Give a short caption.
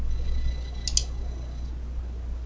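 Computer mouse button clicking.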